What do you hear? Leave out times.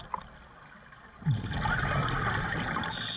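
Scuba diver breathing through a regulator.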